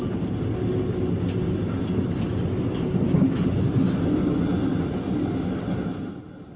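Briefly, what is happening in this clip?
Car-carrying train running at speed, heard from inside a car riding on one of its wagons: a steady rumble of wheels on rails, with a few sharp knocks from the track.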